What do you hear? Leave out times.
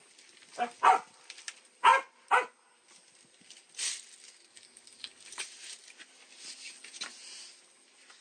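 A dog barking: short, sharp barks in irregular groups of one to five.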